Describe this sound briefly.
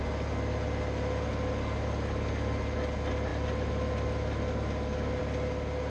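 Branson 4520 compact tractor's diesel engine running steadily while it pulls a box blade through dirt.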